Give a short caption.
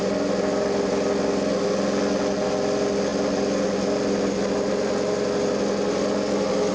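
Suzuki MotoGP prototype's inline-four racing engine running at a steady fast idle.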